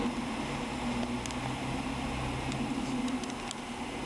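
Heavy refuse truck's diesel engine running with a steady low drone, and a few faint clicks over it.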